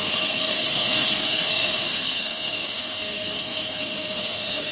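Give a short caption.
Sawmill band saw and its old stationary flywheel engine running, a loud, steady mechanical noise with a strong high hiss.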